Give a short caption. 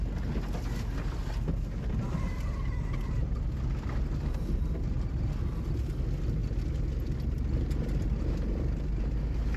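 Car driving noise heard from inside the cabin: engine and tyres make a steady low drone, with scattered knocks and rattles from the body over the bumpy dirt track.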